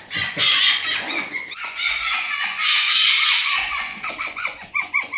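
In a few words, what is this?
fennec fox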